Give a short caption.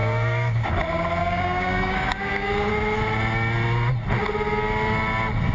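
Mazda 787B's R26B four-rotor rotary engine heard from the driver's seat. It revs up through the gears, its pitch climbing steadily and dropping back at each of several upshifts.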